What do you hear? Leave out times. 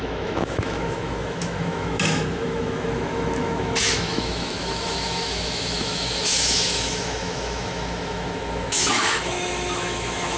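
Steady electrical hum of an M7 electric railcar heard inside its small restroom, broken by occasional sharp knocks and a few short hissing swooshes that fade away.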